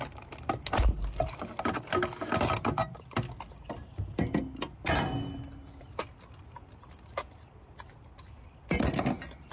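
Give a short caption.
Hand-tool work on metal antenna parts: irregular clanks, clicks and knocks.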